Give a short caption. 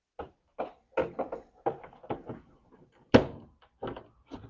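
Plastic control-panel housing of an Electrolux top-loading washing machine being handled and pressed into place: a run of about a dozen irregular plastic knocks and clicks.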